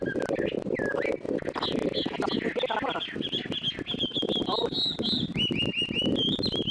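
A small bird chirping in a rapid series of short, high notes from about one and a half seconds in, over steady rustling and small crackles from the net being handled.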